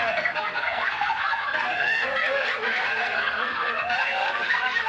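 A table of dinner guests laughing together, several voices chuckling and laughing at once without a break, in reaction to a joke. The sound comes from an old 1930s film soundtrack.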